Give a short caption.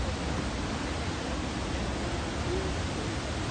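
Steady rushing of a waterfall: an even wash of white-water noise that neither rises nor falls.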